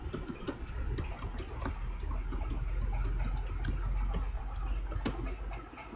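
Computer keyboard typing: irregular keystroke clicks as a terminal command is typed, with one sharper click about five seconds in. A low hum runs underneath and fades near the end.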